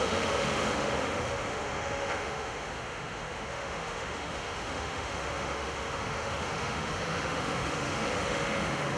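Heavy-haul semi truck pulling a long multi-axle trailer with an oversize load, its diesel engine running and tyres rolling as it passes along the road, with escort vehicles and other traffic. The low engine sound grows stronger in the second half.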